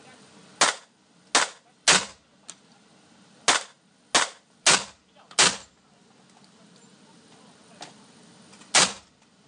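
M4-style carbine fired as single shots, eight in all: three in the first couple of seconds, four more in quick succession around the middle, and a last one near the end. Each shot is a sharp crack that echoes off the walls of an indoor range.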